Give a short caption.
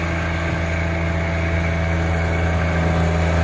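John Deere 1025R compact tractor's three-cylinder diesel engine running steadily while the tractor plows snow with its front loader.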